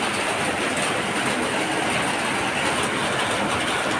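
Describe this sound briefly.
Muddy floodwater rushing down a street in a fast torrent, a steady, unbroken roar.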